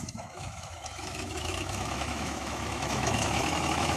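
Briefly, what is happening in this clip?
Belarus MTZ-50 tractor's four-cylinder diesel engine running under load as it works a front loader bucket, digging earth and loading a trailer. The engine sound rises and falls, with several brief dips.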